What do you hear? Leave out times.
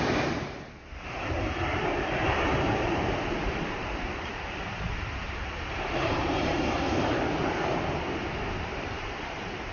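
Sea surf breaking and washing up on a beach, with wind gusting on the microphone.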